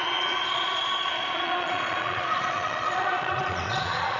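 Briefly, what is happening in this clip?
Basketball game sounds in an indoor hall: the ball bouncing on the hardwood court and voices calling out, echoing in the large space.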